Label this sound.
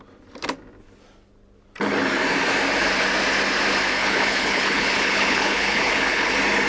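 blender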